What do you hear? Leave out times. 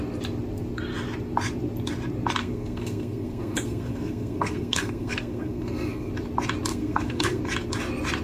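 Hot glue gun working glue into a hole in drywall.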